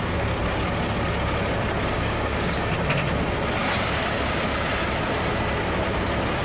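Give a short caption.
Heavy diesel machinery running steadily, an excavator and a dump truck working close by, with a constant low engine hum.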